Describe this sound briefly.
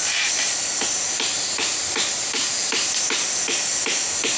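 A wooden mallet knocking against the flower stalk of a saguer (sugar) palm. The knocks are short and sharp.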